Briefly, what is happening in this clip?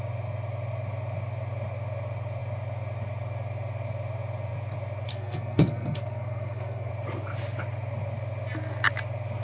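Steady electrical hum. Scattered light clicks.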